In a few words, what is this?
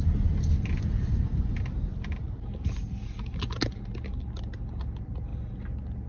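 car interior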